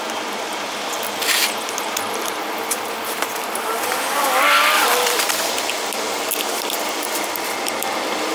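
A motor vehicle passing by, its engine note swelling and bending in pitch about four to five seconds in. Scattered light clicks sit over a faint steady background.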